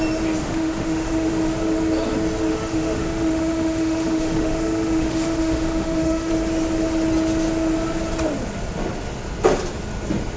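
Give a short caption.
A machine hum, like an electric motor.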